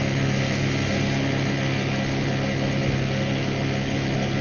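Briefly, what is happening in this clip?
A boat's motor running at a steady speed, an even low hum that holds one pitch.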